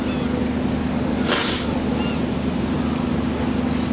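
Steady low drone of a ship's engine running at the harbour. About one and a half seconds in, a woman weeping draws one short, sharp sobbing breath.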